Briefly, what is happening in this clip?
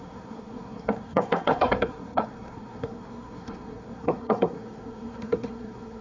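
Downy woodpecker pecking at a mud-dauber nest to get at the larvae: irregular bursts of sharp taps.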